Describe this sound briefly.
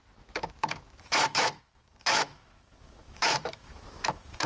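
Cordless DeWalt driver run in many short trigger bursts, driving screws into a metal railing bracket at the foot of the post.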